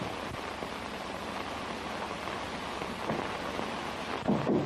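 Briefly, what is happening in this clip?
Steady hiss of an old 1930s film soundtrack with a few faint clicks.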